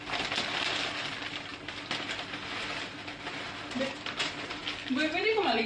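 Dry medium-grain rice pouring from a plastic bag into a plastic storage bin: a steady rattling hiss of falling grains. A person's voice is heard briefly near the end.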